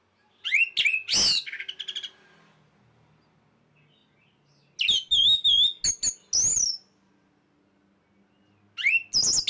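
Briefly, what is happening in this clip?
Orange-headed thrush singing.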